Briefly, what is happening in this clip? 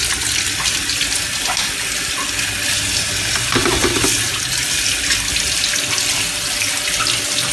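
Kitchen tap running steadily into a sink as pomegranates are washed under the stream, with a few light knocks as the fruit is handled.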